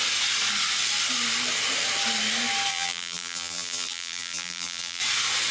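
A steady hiss with faint low voices underneath, and a single click about three and a half seconds in.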